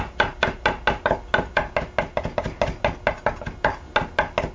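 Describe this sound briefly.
Chef's knife chopping parsley on a wooden cutting board.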